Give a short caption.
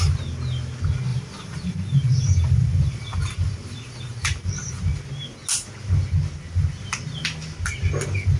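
Banana leaves rustling and crackling as they are handled and folded around sticky rice, with scattered sharp crackles. A low uneven rumble runs underneath, and faint short bird chirps come through now and then.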